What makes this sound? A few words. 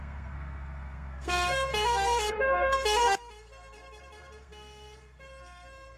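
melody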